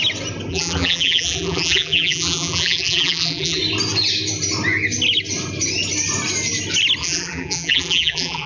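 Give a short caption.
Many caged birds, parrots among them, chirping and squawking over one another in quick, overlapping calls, with a steady low hum underneath.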